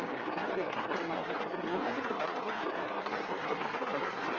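Steady rushing noise of wind on the microphone mixed with the water wash of a passing container ship.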